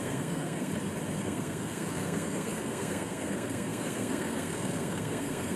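Kubota DC-93 rice combine harvester running steadily under load as it cuts and threshes rice: a loud, even diesel engine and machinery noise with a hiss over it.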